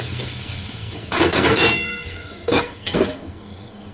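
Steel kitchen utensils clinking against a pot while the simmering mooli sabzi (radish vegetable dish) is checked. There is a quick run of three sharp metallic clinks about one and a half seconds in, then a few lighter ones around three seconds.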